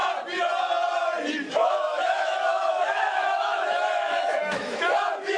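A group of men chanting together in unison, a football victory chant, in long held phrases that break off briefly about one and a half seconds in and again about four and a half seconds in.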